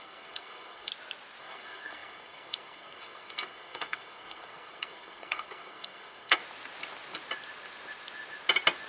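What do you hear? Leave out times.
Small screws and plastic parts being handled and fitted, giving scattered light clicks and ticks.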